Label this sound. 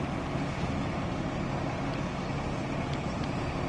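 police siren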